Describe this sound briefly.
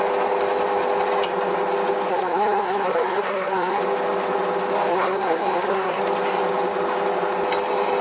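Drill press running steadily with a small twist drill cutting into a metal block: a steady machine hum with several held tones over the noise of the cut.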